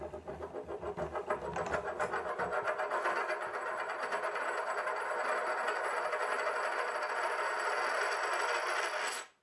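A silver bullion coin spinning and wobbling down on a wooden tabletop: a rattling whirr of rim-on-wood clicks that grows faster and louder as the coin settles, cutting off suddenly near the end.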